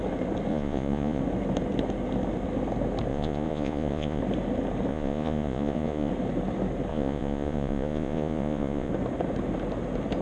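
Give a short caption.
HO scale model trolley running along its track, a steady mechanical hum of the small motor and wheels.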